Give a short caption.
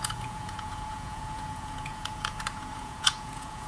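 A few faint clicks and taps as a thin audio cable is plugged into the side of a laptop.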